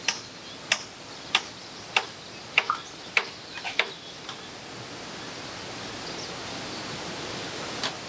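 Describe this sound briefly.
Hammer blows on a bamboo ridge pole, fixing it along a bamboo roof.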